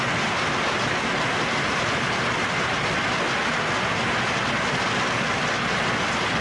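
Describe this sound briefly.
Hail and heavy rain falling hard on trees and foliage during a strong hailstorm, a dense, steady hiss without let-up.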